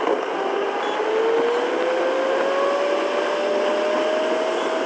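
Steady road and wind noise inside a car's cabin at highway speed. A faint whine rises slowly in pitch from about one and a half seconds in.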